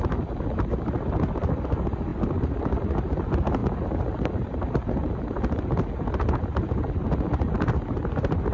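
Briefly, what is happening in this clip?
Hunter Original 52-inch ceiling fan running with four blades, its airflow buffeting the microphone as a loud, rough rumble.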